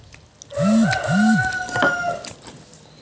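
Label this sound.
rooster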